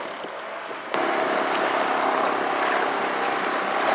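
Steady wind and water noise on a sailboat's deck, with a sharp click about a second in, after which the noise is louder.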